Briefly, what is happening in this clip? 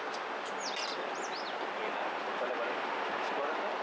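Birds chirping in short, high, quickly gliding calls over a steady outdoor hiss.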